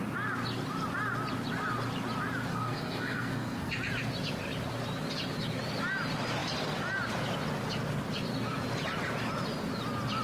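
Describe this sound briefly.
Birds calling in long runs of short, rapidly repeated notes, over the steady low hum of a boat's motor.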